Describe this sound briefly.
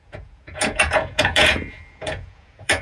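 Bosch cordless drill-driver spinning a bolt through a 3D-printed sleeve.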